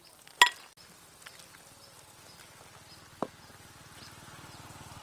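A metal ladle clinks once against the soup dishes with a short ring, about half a second in, and a fainter tap follows later. Under it a low buzzing hum grows steadily louder toward the end.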